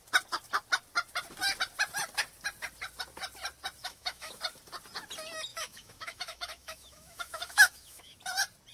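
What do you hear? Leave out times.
Domestic chickens clucking in rapid runs of short calls.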